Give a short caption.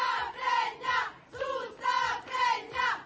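A crowd of protesters chanting a slogan together in a steady rhythm of shouted syllables.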